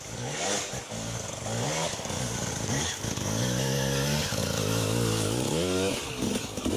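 Enduro dirt bike engine revving up and down repeatedly as the rider works the throttle over rough forest ground, growing louder as the bike comes closer.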